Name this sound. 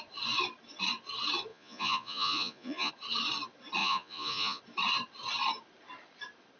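sharpening stone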